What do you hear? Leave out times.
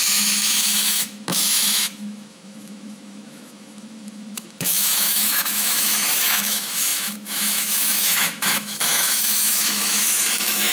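Charcoal scratching and rubbing on canvas.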